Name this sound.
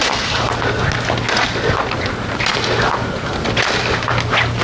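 hand slaps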